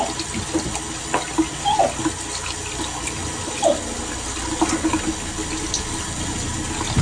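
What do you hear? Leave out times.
Bathroom sink tap running, water splashing into the basin.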